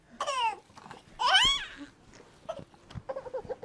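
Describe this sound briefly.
A toddler babbling and laughing in short high-pitched bursts, with brief pauses between them.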